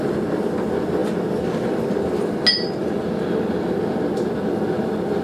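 Propane forge burner running steadily. About two and a half seconds in, a single metallic clink with a short ring, steel tongs knocking against metal as a red-hot steel plate is lifted out of the forge.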